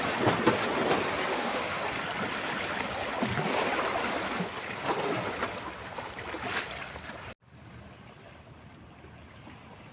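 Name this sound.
sea waves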